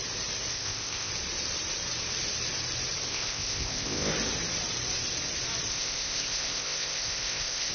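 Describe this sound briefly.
Ornamental fountain's row of vertical water jets splashing back down into a shallow pool: a steady, bright rush of falling water.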